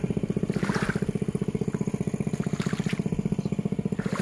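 A small engine running steadily with a fast, even beat. Water splashes briefly about a second in and again near the end, as bare feet wade through shallow muddy water.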